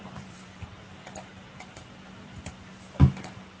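Several faint, scattered clicks from operating a computer in a quiet room, with a slightly louder knock about three seconds in.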